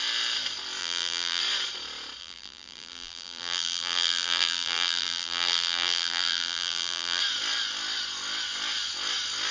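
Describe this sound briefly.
Off-road motorcycle engine carrying its rider along a rough track.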